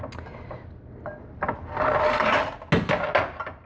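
Silicone spatula stirring and tossing moist stuffing in a glass mixing bowl: quiet faint scraping at first, then a louder spell of rustling scraping from about halfway, with a single sharp knock near the end.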